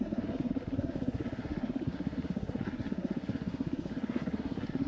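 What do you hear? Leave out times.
KTM 500 EXC-F's single-cylinder four-stroke engine running steadily under way, with three rises in revs.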